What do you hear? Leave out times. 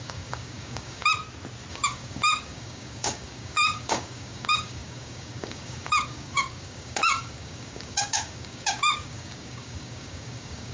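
Squeaker inside a plush ladybug dog toy squeaking over and over as a Shih Tzu bites and chews it.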